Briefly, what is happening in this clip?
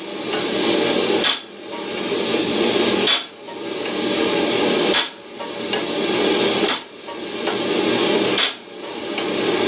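Hand hammer striking a steel punch held on a red-hot steel block on an anvil.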